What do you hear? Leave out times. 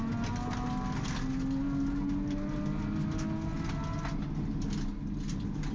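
Subaru rally car engine heard from inside the cabin under hard acceleration.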